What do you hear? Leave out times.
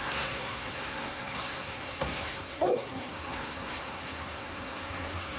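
Food sizzling in a frying pan, a steady hiss.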